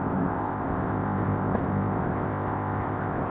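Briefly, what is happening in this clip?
Steady city street noise, a constant rumble of traffic with no distinct events.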